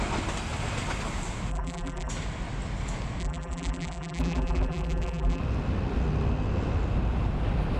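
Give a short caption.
Bus running in traffic: a steady engine and road rumble with hiss.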